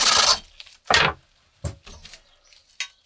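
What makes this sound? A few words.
wire brush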